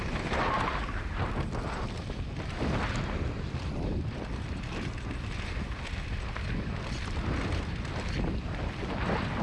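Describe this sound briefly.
Wind buffeting the camera microphone of a mountain bike descending a dirt trail, over the rumble of tyres rolling on dirt and scattered knocks as the bike hits bumps.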